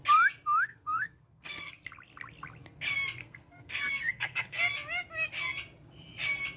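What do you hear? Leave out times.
Indian ringneck parakeet calling in a busy string of short, harsh squawks mixed with quick rising whistles.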